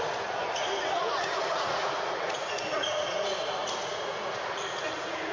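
Busy badminton hall: scattered racket strikes on shuttlecocks and brief sneaker squeaks on the court floor from several courts, over a steady wash of distant chatter, echoing in the large hall.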